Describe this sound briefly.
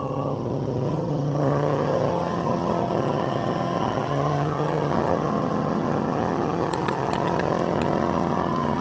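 The 2015 Nissan Titan's 5.6-litre V8 running at full throttle under heavy load, pulling a truck-pull sled.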